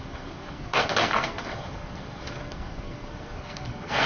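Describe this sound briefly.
Oven rack and metal baking tray sliding and scraping as a tray of cookies is pulled out of the oven. There are several short scrapes.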